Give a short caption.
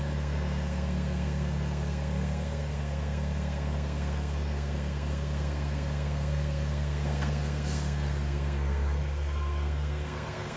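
Neuson 6003 RD mini-excavator's diesel engine running steadily while the boom, arm, bucket and swing are worked.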